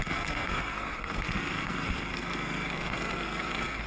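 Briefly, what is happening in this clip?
Go-kart engine heard from on board, its pitch climbing over and over as it accelerates and falling back between climbs.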